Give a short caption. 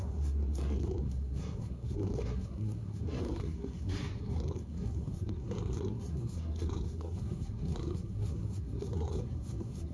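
Domestic cat purring steadily while being stroked, the purr swelling and easing in a slow, even rhythm.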